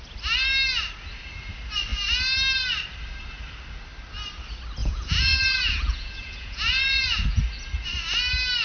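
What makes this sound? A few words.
predator call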